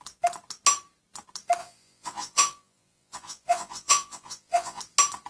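Short ticks, each with a brief pitched ring, about two a second with a short pause near the middle: the tablet's audio feedback as the switch-access scanning highlight steps from icon to icon.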